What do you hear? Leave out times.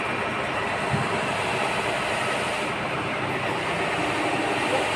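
Wet grinder running steadily, grinding idli and dosa batter.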